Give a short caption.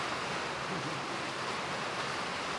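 Steady, even rushing hiss that does not change and holds no separate knocks or voices.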